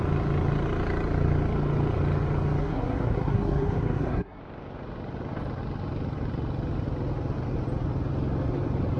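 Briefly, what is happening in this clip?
ATV engine running steadily while under way.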